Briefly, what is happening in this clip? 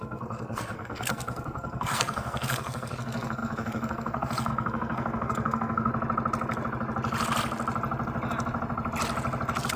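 A few scattered knocks and clatter.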